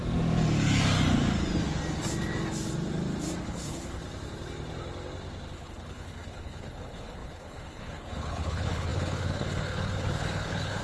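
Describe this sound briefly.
Motorcycle engine and wind noise from cameras mounted on the bikes.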